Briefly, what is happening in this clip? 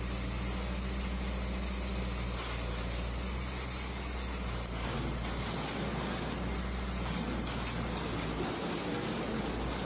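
Heavy truck's diesel engine running steadily to power a hydraulic crane grab.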